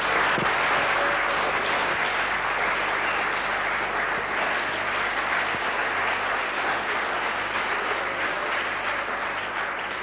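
A large audience applauding in a steady, dense clatter of clapping, which cuts off suddenly near the end.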